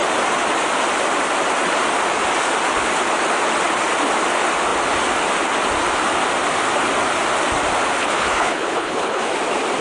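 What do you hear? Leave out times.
Steady rushing of flowing river water.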